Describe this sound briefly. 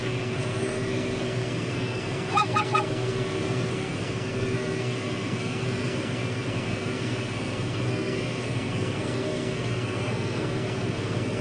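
Tractor engine running steadily under load, heard from inside the cab while it pulls a disc harrow through the ground.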